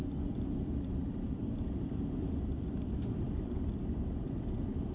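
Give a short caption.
Passenger jet cabin noise during takeoff and initial climb, heard from inside the cabin: a loud, steady low rumble of the engines and rushing air that holds even throughout.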